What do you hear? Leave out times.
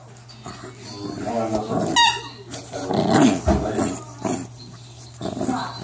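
Puppy growling while it plays tug of war with a rope toy, in short bursts.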